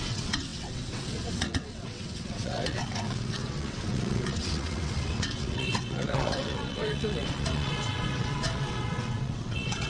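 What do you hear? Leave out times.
A metal spoon stirring and scraping fried rice in a steel pot, with scattered sharp clinks against the pot, over a steady street rumble.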